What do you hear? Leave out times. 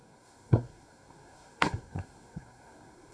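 Handling noise from a bolt of cotton fabric being unrolled and flipped open on a table.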